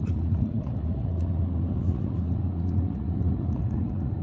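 Steady low road and engine rumble heard from inside a moving car's cabin, with a few faint knocks as it rolls over a bumpy road surface.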